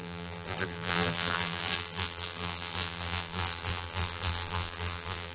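Lioness feeding on a small kill: a dense, irregular run of crunching and crackling clicks, with rustling in the grass.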